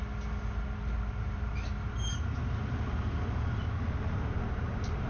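Tugboat's diesel engines running under power, a loud steady low rumble that grows a little fuller about halfway through, with the propeller wash churning the water.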